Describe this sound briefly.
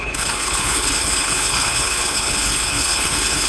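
Wood lathe running while a turning gouge cuts into a spinning cast acrylic resin duck-call blank, a steady scraping cut over the motor's hum.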